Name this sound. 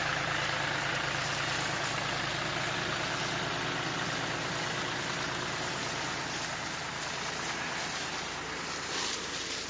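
tractor engine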